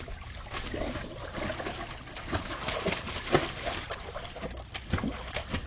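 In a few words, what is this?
splashing water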